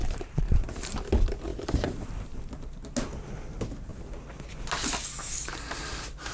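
Unboxing handling noise: a cardboard box is moved aside with a few dull knocks in the first two seconds, then paper instruction leaflets rustle and crinkle as they are handled, with one sharp click a little after three seconds in.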